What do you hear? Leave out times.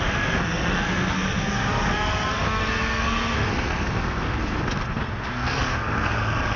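IAME X30 125cc single-cylinder two-stroke kart engine at racing speed, heard from the driver's seat. Its pitch climbs as the kart accelerates down the straights and drops each time it slows for a corner, several times over.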